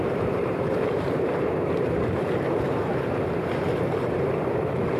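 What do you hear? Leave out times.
Wind and choppy estuary water: a steady, even rushing noise.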